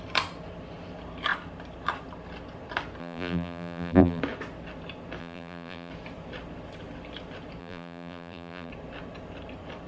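Raw carrot being bitten and chewed close to the microphone: crisp cracks come every second or so at first, then a run of small crunches that thin out to faint ticks. A louder thump comes about three and a half seconds in.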